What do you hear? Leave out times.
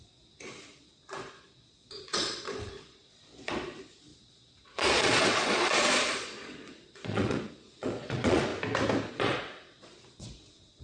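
Irregular knocks, clunks and short scrapes of tools and a steel-framed rolling tool table being handled.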